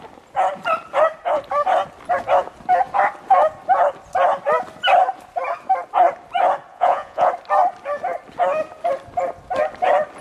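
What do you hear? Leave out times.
Pack of beagles baying as they run a rabbit's track, a rapid stream of short, overlapping barks from several hounds.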